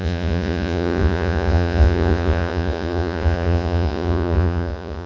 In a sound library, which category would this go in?
Sound effects > Vehicles